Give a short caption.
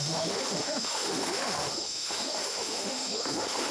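River water moving and splashing under a steady high-pitched chorus of night insects.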